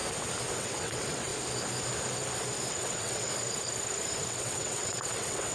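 Insects calling in a steady high-pitched tone, with one sharp click about five seconds in.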